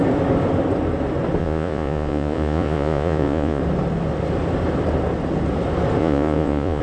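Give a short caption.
Toyota 4Runner crawling slowly up a rocky trail, a steady low engine and drivetrain rumble with no sharp knocks.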